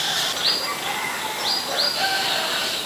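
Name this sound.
birds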